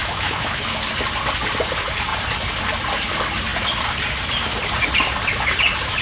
玉長公路, Fuli Township - Birds and Water
Birds singing, Water sound
Zoom H2n MS+XY